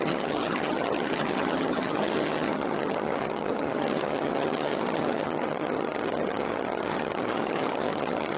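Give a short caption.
Steady wind rush and road noise from a motorcycle moving along a highway, the airflow buffeting the handlebar-mounted microphone.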